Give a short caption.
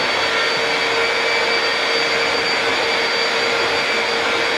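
Vacuum cleaner switched on, its motor spinning up to a steady whine over rushing air, running evenly.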